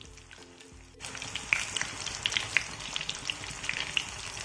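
Breaded chicken sticks deep-frying in hot oil: a dense sizzle with frequent sharp crackles and pops. The sizzle starts abruptly, about a second in.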